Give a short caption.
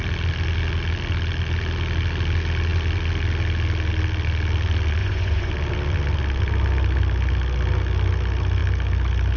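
Just Aircraft SuperSTOL's engine and propeller at takeoff and climb: a loud, steady low drone with wind noise rushing over the strut-mounted camera.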